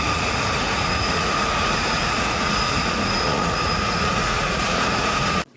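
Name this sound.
seaplane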